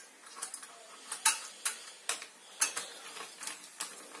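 Light metallic clicks and ticks, irregularly spaced about every half second, as the Noctua NH-U12A cooler's mounting screws are turned down evenly onto the CPU mount.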